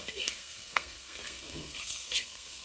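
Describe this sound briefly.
Chopped chicken pieces sizzling as they are stir-fried in a large black wok. A metal ladle turns them, with a few sharp clicks and scrapes against the pan over a steady sizzle.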